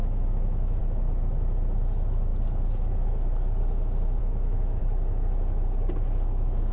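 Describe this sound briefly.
Tanker truck's diesel engine idling steadily.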